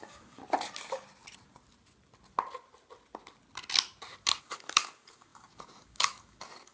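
Scissors snipping through a rolled cone of magazine paper: a series of short, sharp cuts at irregular intervals.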